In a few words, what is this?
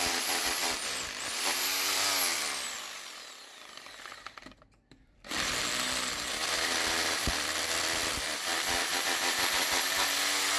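hammer drill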